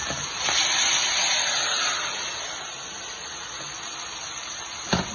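Hot oil tempering (baghar) of fried spices sizzling as it is poured onto yogurt kadhi; the hiss swells about a second in, then dies down. A sharp knock near the end.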